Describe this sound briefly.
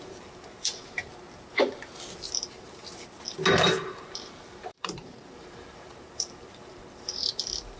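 Metal clanks, clicks and rattles as V-belts are worked by hand off a lathe motor's multi-groove pulley.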